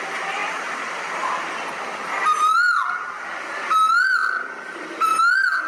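An Asian koel calling: a loud two-part whistled call, a held note that swoops up and then drops, repeated three times about every second and a half from halfway in. Before it there is a steady hiss of background bird chatter.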